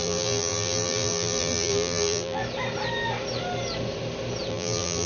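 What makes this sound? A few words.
grinder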